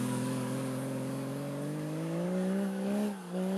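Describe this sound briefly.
Renault Kangoo van's swapped Mercedes OM606 inline-six turbodiesel revving up and down hard while it drifts on ice. After a sudden cut, the same engine is heard from inside the cab, held at high revs.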